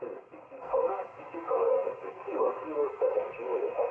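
A recorded CQ call in a man's voice played back through the FX-4CR transceiver's small built-in speaker in its voice-monitor mode. It is faint and thin, not crystal clear, which may be down to the microphone used to record it.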